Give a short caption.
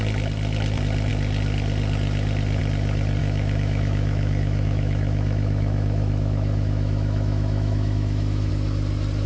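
2008 Volkswagen R32's 3.2-litre VR6 idling steadily through its custom exhaust, loud and close at the twin tailpipes.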